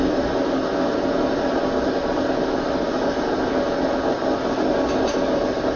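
Steady hiss with a faint hum from the electrophysiology recording rig, with one faint click about five seconds in.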